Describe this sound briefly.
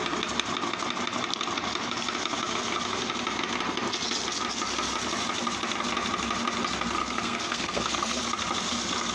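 Motor-driven meat grinder running steadily, its screw crushing potato chips and small biscuits through the cutting plate, with a crunching, rattling grind over the motor's hum.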